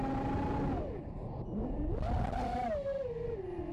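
FPV racing quadcopter's motors whining, the pitch swooping with the throttle: it falls steeply about half a second in, sweeps back up about one and a half seconds in, then wavers and settles lower, as in a power loop or roll.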